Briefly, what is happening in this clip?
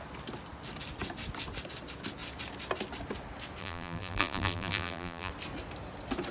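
Squirrel claws pattering and clicking on wooden deck boards as the squirrels scamper about.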